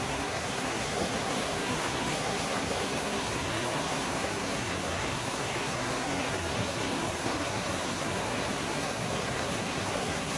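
River rapids rushing over and around boulders: a steady, even wash of white water.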